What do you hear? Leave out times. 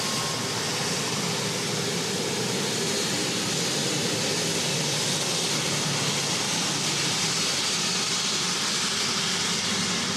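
Twin jet engines of a Swiss Airbus A330-300 at taxi power.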